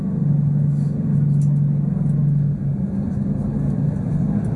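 Engine of a semi-submersible viewing boat running steadily, heard as a loud low drone inside its underwater cabin; its note steps up a little about two and a half seconds in.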